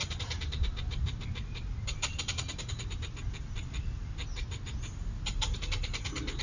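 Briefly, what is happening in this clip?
Red squirrel chattering.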